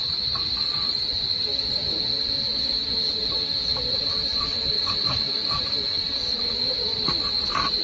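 Crickets chirping in a steady high trill. Under it come faint scrapes and ticks of a knife blade shaving thin curls from split firewood for kindling, with one sharper click about eight seconds in.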